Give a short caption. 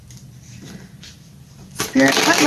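A deck of tarot cards being shuffled.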